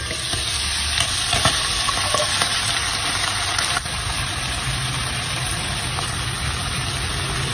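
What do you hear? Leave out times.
Chopped veal frying in a pan, with a steady sizzle and a spatula stirring and scraping through it in short clicks.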